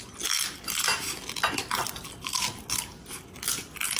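Close-up crunching and chewing of crispy fried pork rinds (chicharon), a run of sharp crunches a couple of times a second, with a fresh bite near the end.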